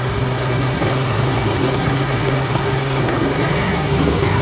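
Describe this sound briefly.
A 2.4-litre Toyota Hiace car engine running up under load as it drives a General Electric 400 EM aircraft generator in a miniature diesel-electric model locomotive.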